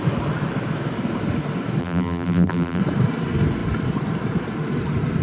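Steady wind noise buffeting the microphone: an uneven low rumble with a hiss above it, and a short click about two and a half seconds in.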